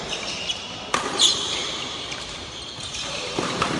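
Badminton rally: sharp racket hits on the shuttlecock, the clearest about a second in, and shoes squeaking on the court floor, twice.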